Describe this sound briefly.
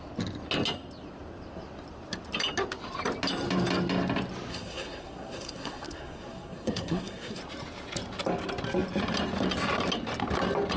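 Clicking and rattling of a metal gate bolt and latch being worked, in several bursts of knocks and clicks.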